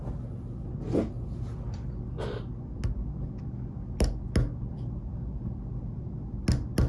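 Sharp clicks and taps from handling a metal Mini 4WD wheel pusher tool: two a little apart about halfway through, then four quick ones near the end.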